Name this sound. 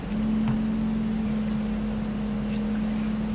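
motor hum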